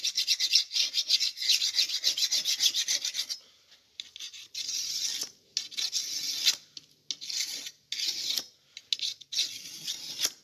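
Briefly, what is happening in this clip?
A flat file rasping in rapid strokes along the steel rails of a Stihl chainsaw guide bar, dressing the bar edges.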